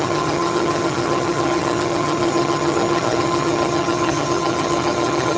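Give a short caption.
Singer Stylist 7258 computerized sewing machine running at a steady speed, sewing a decorative vine-pattern stitch through fabric.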